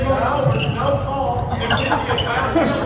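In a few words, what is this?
basketball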